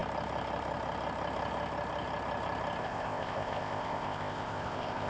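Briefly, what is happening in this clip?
Cummins N14 inline-six diesel, freshly in-frame overhauled, idling steadily at an even speed.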